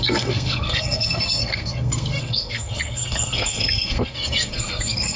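Several cage finches chirping and calling over and over, with a steady low hum underneath and a single sharp click about four seconds in.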